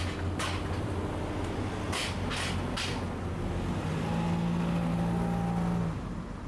大王村, Taimali Township - Train traveling through
Train traveling through
Zoom H2n MS +XY
Taitung County, Taiwan, 5 September, 09:44